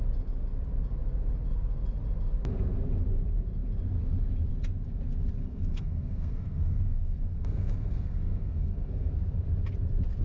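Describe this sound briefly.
A few sharp clicks and knocks as a drink bottle is handled over a plastic cooler box.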